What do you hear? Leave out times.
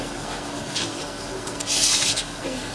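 Felt-tip marker being dragged across paper in short strokes, giving a few brief hissing scratches.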